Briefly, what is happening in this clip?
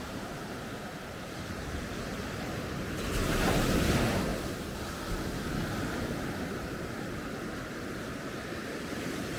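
Sea waves breaking and washing up the beach.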